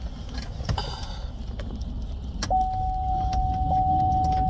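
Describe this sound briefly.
A car's dashboard warning tone as the ignition is tried without the engine cranking.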